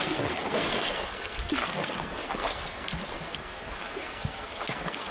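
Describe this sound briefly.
Water splashing and gurgling around a canoe in shallow river water, with irregular small splashes throughout.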